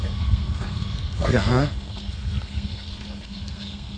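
A man's voice, one short utterance about one and a half seconds in, over a steady low hum and rumble.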